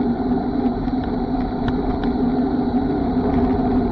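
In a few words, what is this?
vehicle motor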